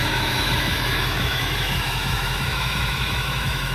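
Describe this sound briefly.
Duramax V8 turbo diesel running steadily, heard at its exhaust.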